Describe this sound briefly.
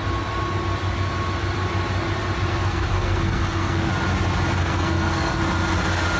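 Great Western Railway Class 158 diesel multiple unit pulling away from the platform and passing close by, its diesel engines running under power.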